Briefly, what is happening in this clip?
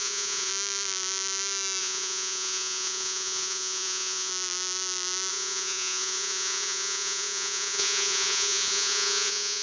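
AE 0.1cc two-stroke model diesel engine running steadily with its propeller spinning: a high-pitched buzz that wavers slightly in pitch now and then.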